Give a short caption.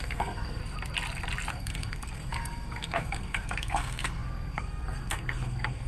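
Plastic spatula stirring a wet mash of fish bait and hot water in a stainless steel bowl.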